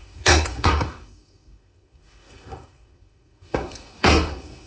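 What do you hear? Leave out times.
Metal-on-metal knocks and clunks as a steel scissor jack is handled and set down on a metal workbench.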